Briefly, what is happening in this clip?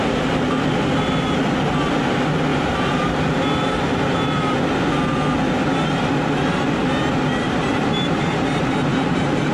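Steady rush of airflow in a glider cockpit, with an audio variometer beeping throughout.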